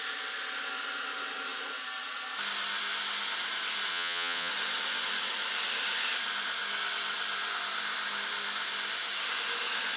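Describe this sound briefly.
AmeriBrade belt grinder running steadily while an 80CrV2 steel knife blade is ground against the belt, throwing sparks.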